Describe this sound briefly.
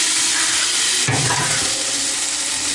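Jerk chicken sizzling on the grate of a charcoal grill: a steady hiss, broken by occasional short knocks.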